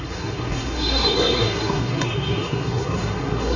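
Road traffic rumbling with several short vehicle horn toots.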